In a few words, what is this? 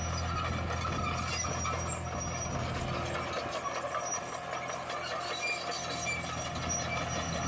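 track loader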